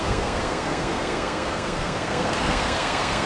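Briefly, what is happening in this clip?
Steady rushing of a mountain stream's water, with some uneven low rumble from wind on the microphone.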